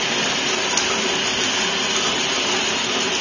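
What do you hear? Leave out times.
Heavy monsoon rain falling steadily and splashing on a wet concrete surface.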